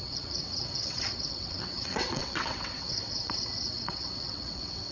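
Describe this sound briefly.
Tennis balls struck by rackets and bouncing on a hard court during rallies: sharp pops in short runs.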